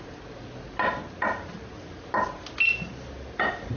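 Wooden spatula knocking against a nonstick frying pan and the plate while grated coconut is scraped into the pan: five sharp clinks with a short ring, starting about a second in and spaced roughly half a second to a second apart.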